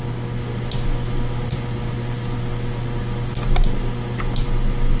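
Scattered clicks of a computer mouse and keyboard, about eight in all, several bunched together past the middle and again near the end, over a steady low electrical hum.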